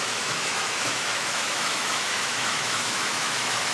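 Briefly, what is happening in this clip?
Model trains running on the layout's track.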